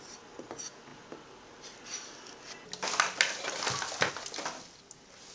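A few light knocks on a wooden chopping board, then about two and a half seconds in, tap water running into a stainless steel sink with eggs clicking against each other and the sink as they are rinsed by hand; the water fades out near the end.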